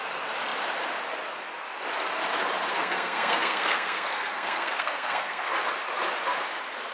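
A rail vehicle passing, its wheels clattering over the rails; the noise grows louder about one and a half seconds in and eases off near the end.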